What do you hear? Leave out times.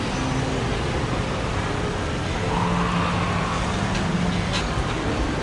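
Steady low rumbling background noise of a busy shopping mall's interior, with a few faint tones in it.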